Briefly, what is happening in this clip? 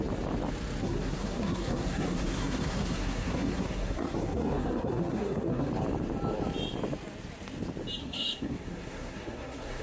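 Moving road vehicle heard from inside with the window open.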